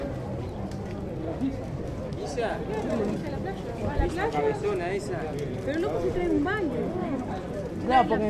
The market is getting crowded and busy. You can buy vegetables, fruits and meet.